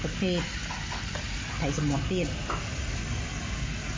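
Two cats eating rice mixed with fish off a plate, close to the microphone: a steady run of small chewing and smacking noises.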